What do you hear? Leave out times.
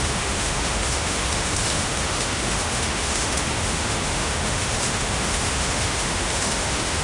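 Waterfall: a steady rush of falling, splashing water with fine spattering.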